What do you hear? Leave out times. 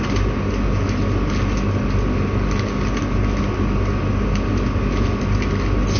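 Plastic 3x3 puzzle cube being solved by hand: quick, irregular clicking and clacking as its layers are turned, over a steady background hum.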